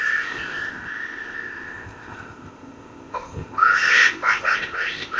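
Toddler crying: a long wail that slowly trails off, a lull, then a run of short broken sobs about three and a half seconds in.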